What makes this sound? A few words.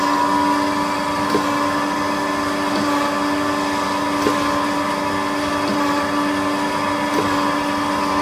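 surface grinder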